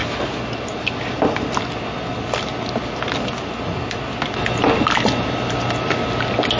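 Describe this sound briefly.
Kitchen cooking sounds: scattered knocks and clatter of utensils and cookware, with some liquid sounds. A low background hum runs underneath.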